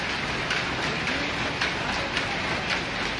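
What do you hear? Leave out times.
Power loom running at speed.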